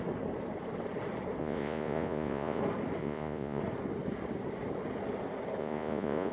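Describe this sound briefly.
Westland Sea King helicopter flying a display pass overhead: steady main-rotor and twin Rolls-Royce Gnome turboshaft noise, holding at a fairly even loudness throughout.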